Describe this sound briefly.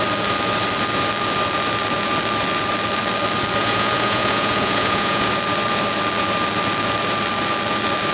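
Cockpit noise of a Cessna 210 on final approach: the piston engine and propeller running steadily under rushing air, with a thin steady whine.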